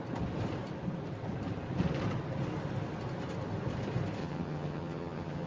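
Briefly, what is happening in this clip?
Steady road and engine noise heard inside a car's cabin while driving on a freeway: a constant low rumble.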